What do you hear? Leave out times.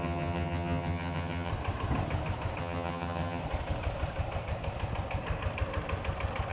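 Single-cylinder diesel engine of a walk-behind power tiller pulling a loaded trolley, running steadily at low speed with an even, regular pulsing beat.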